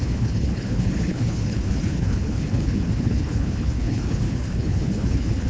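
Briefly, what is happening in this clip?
Airliner cabin noise: a steady low roar of the jet engines and the airflow over the fuselage, heard from inside the passenger cabin.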